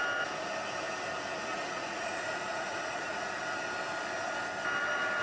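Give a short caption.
Handheld craft heat tool running with a steady blowing whine, drying wet colour on cardstock.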